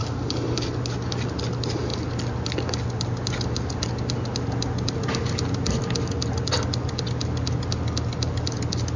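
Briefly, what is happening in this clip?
Nu-Calgon Thermo-Trap heat-absorbing compound foaming on a copper suction line, a dense fizzy crackle of tiny bubbles popping, over a steady low hum.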